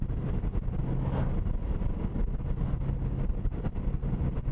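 Wind rushing and buffeting over a helmet-mounted action camera's microphone at road speed, with the steady low hum of a Honda Gold Wing motorcycle's engine underneath.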